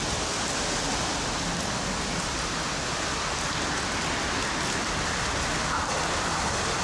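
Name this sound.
train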